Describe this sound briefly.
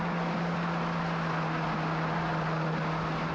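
Kawasaki SX-R 1500 stand-up jet ski's four-cylinder engine running at a steady cruising throttle, its pitch holding almost constant, over the loud rush of wind and water spray.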